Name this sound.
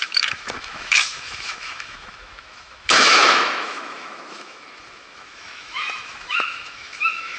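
gunshot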